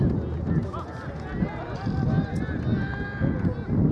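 Several voices shouting and calling over one another from players and spectators on a rugby field, with no single voice standing out.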